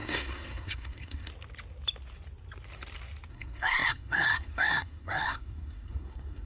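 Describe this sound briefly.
Baby macaque giving three bouts of short squealing calls, four or five rising-and-falling notes in each, between faint crackles of dry leaves.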